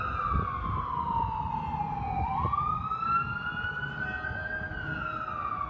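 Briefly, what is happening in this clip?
Emergency wail siren of a departing fire engine and ambulance.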